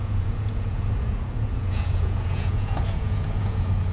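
Demolition excavator's diesel engine running steadily, with a run of clanks and clatter about two to three and a half seconds in.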